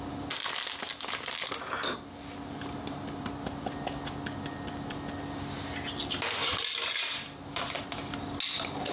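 Three short bursts of crinkling and light clinking as matcha and sugar are handled: a foil matcha packet rustling and a measuring spoon against a glass mixing bowl. A faint steady hum runs underneath.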